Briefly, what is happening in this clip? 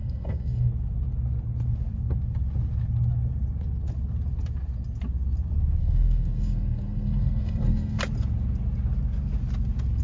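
Jeep Wrangler TJ engine revving hard, its pitch rising and falling, under a loud rushing spray of mud and water as the tires spin through a mud pit.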